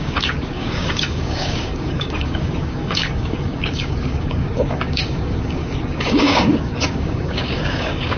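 Eating sounds: wet mouth and lip smacks while chewing grilled wagyu beef with rice, with scattered light clicks of wooden chopsticks against the plate. One louder wet smack comes about six seconds in.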